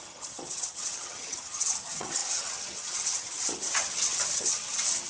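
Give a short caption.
Paint roller being rolled up and down a wall with white paint: a steady, high crackling hiss with a few soft knocks along the way.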